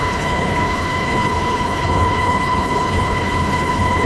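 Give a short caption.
Steady drone of the aircraft filming from the air, with a constant high-pitched whine over it.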